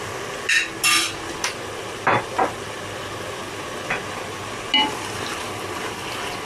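Chicken and vegetable stir-fry sizzling faintly in a deep stone-coated pot, while a wooden spatula stirs and knocks against the pot about eight times at irregular intervals, some knocks ringing briefly.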